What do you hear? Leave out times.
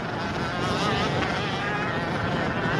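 Buzz of two-stroke ROK shifter kart engines heard at a distance, the pitch rising and falling as the karts accelerate, shift and slow through the corners.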